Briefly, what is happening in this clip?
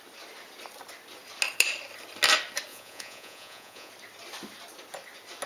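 Steel watchmaker's tweezers clicking against small watch parts and the bench: a few sharp metallic clicks.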